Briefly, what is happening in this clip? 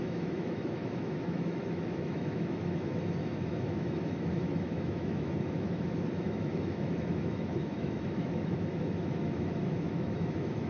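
Steady in-flight cabin noise inside an Airbus A320 airliner: engines and rushing air heard from a window seat.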